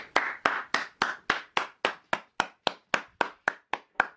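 A person clapping in a steady rhythm, about three to four claps a second.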